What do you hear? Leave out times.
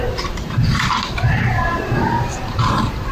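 Plastic clicks and light rattling of a foldable mini drone's hinged arms being swung shut and the body handled.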